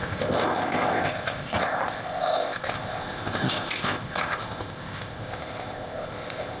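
Skateboards rolling on a concrete skatepark, with several sharp clacks of boards hitting the concrete in the first few seconds, the loudest a little under two seconds in, then quieter rolling.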